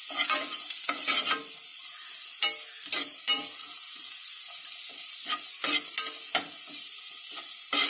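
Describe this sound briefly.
Grated garlic and chopped onion frying in melted butter with a steady sizzle, while a steel spoon stirs and scrapes against the pan, making many short scrapes and taps.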